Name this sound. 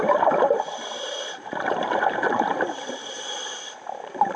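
scuba regulator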